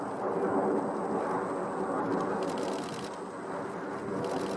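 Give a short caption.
Jet noise from the Blue Impulse formation of Kawasaki T-4 trainers flying overhead, a continuous rushing sound with sweeping rises and falls in pitch as the aircraft pass.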